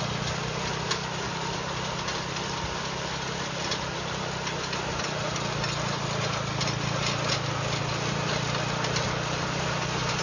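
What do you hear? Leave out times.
Engine of an agricultural motor tricycle running steadily as it drives, with coffee cherries crackling and crunching under the tyre and scraper.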